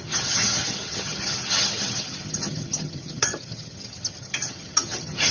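Spice paste sizzling in oil in a metal karahi while a spatula stirs it, scraping and clicking against the pan several times. The sizzle swells and fades as the paste is turned.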